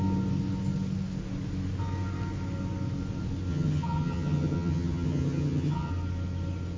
Il est midi à Vions, la cloche sonne mais un avion de tourisme trace un bel effet Doepler dans le ciel, je me suis abrité du vent sur le côté d'un champ de tournesols, les feuillages voisins bruissent au rythme du vent. C'est très international sur la piste cyclable.